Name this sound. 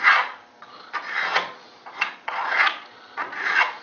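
wood rasping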